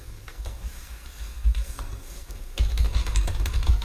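Typing on a computer keyboard: a run of irregular keystroke clicks as a short name is entered. A low rumble sits under it and swells in the last second or so.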